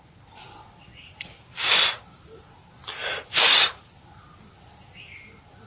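A person's breath close to the microphone: two short, loud, breathy puffs about a second and a half apart, the second louder, typical of a sniff or snort.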